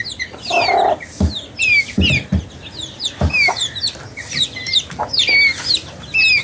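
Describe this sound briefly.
Aseel chickens clucking now and then.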